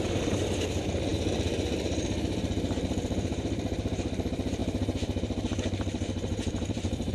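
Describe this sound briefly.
Quad bike engine running as the quad rides a rough dirt track.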